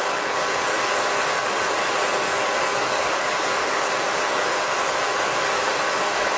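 Robinson R44 helicopter in cruise flight heard from inside the cabin: a steady drone of engine and rotor noise with a faint whine of several steady pitches.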